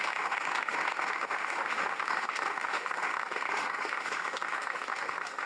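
Audience applauding: many hands clapping in a steady, dense patter.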